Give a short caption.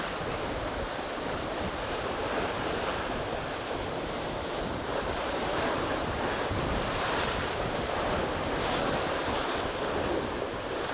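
Sea surf washing steadily along a jetty, with wind rumbling on the microphone.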